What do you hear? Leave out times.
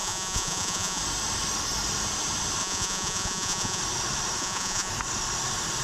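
Steady air hiss of an automotive paint spray gun spraying a panel.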